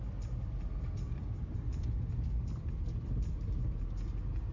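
Nissan Cherry Vanette van driving, heard from inside the cab: a steady low engine and road rumble with a few faint light clicks.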